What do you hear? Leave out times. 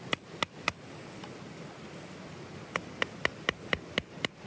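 A river running steadily.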